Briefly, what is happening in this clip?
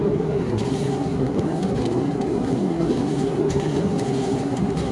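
Airbus A319-111 cabin noise on approach with flaps extended: the CFM56 engines and the airflow over the airframe make a steady rush with a constant droning tone.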